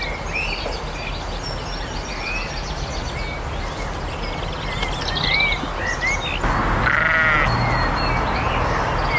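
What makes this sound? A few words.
sheep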